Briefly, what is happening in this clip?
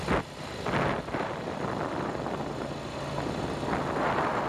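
Ford farm tractor's engine running steadily while it travels along a paved road, with a heavy rush of noise over the engine note.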